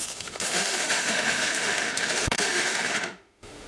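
Electric mixer grinder running with its small steel chutney jar, grinding dry garlic chutney with a gritty rattle. It starts about half a second in, runs steadily for about two and a half seconds, then is switched off and dies away.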